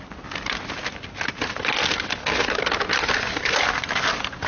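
Paper rustling and crinkling with many irregular light taps, getting busier after the first couple of seconds, as papers are handled on a table.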